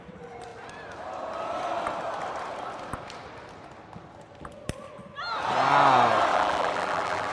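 Table tennis ball strikes during a rally: a few sharp clicks, spaced out. Over them, crowd voices swell and ease off. About five seconds in, the crowd breaks into loud cheering and clapping.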